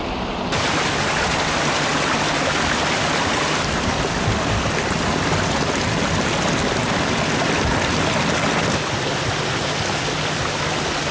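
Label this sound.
waterfall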